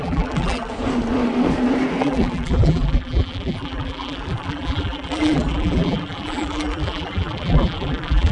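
Mountain bike rolling along under a helmet or bike-mounted GoPro, with wind buffeting the microphone, a steady hum slowly rising in pitch, and a few sharp knocks from the bike.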